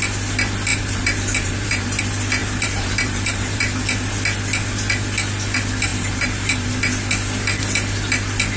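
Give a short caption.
Mechanical automatic wristwatch (1970s Citizen) running.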